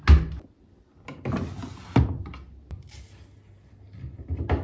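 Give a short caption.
Bosch Maxx 6 front-loading washing machine.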